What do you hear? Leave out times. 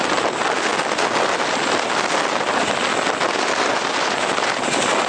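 CH-47 Chinook tandem-rotor helicopter hovering close by.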